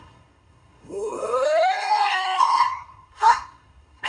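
A woman's voice makes one long siren-like wail that climbs steeply in pitch, levels off and is held for about two seconds before stopping. A brief sharp sound follows just after it.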